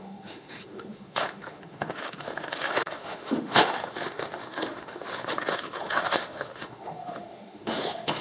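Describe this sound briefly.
Plastic courier mailer bag crinkling and tearing as it is pulled open by hand, in uneven rustles.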